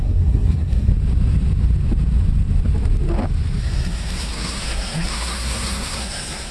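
Wind buffeting the microphone as a steady low rumble over the hiss of heavy rain and car tyres on wet road. The hiss grows stronger about halfway through.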